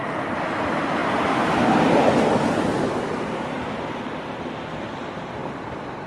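Toyama Chiho Railway 14760 series electric train running away along the track, a rolling wheel-and-rail noise that swells about one and a half seconds in and then slowly fades.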